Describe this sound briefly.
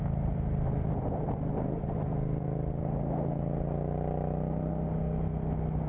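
Yamaha MT-07's 689 cc parallel-twin engine running under way.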